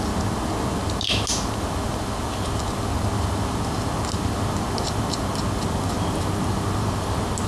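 Small metal clicks of an airbrush paint cup being fitted by hand onto the airbrush body: two sharp clicks close together about a second in, then a few faint ticks.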